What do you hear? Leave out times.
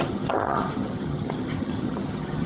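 Metal bench scraper chopping cold butter cubes into flour on a wooden board.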